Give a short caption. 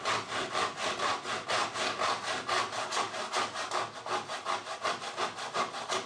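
Tenon saw cutting through UPVC quadrant beading in a plastic mitre block, with rapid, even back-and-forth strokes as it saws a 45-degree mitre.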